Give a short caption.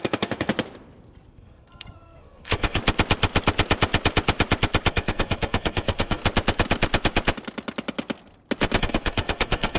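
Mounted machine gun firing long bursts of rapid, evenly spaced shots. Several bursts are separated by short pauses.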